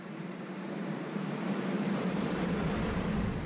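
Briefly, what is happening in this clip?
A vehicle passing by.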